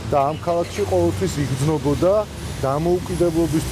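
A man talking continuously, with a steady low rumble of street traffic behind him.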